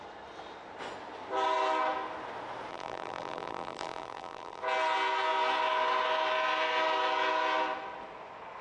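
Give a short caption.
Locomotive air horn blowing a chord.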